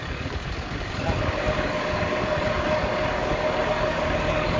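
Six-wheel dump truck's engine running, with a steady whine that comes in about a second in as the sound grows a little louder.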